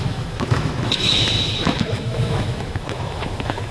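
Basketball bouncing on a hardwood court in a large gym: several separate, irregularly spaced bounces. There is a brief high squeak, sneakers on the floor, about a second in.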